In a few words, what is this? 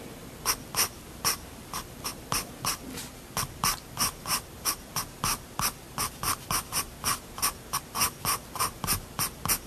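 pencil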